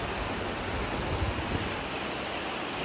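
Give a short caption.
Shallow, rocky mountain creek rushing over stones, a steady hiss of running water.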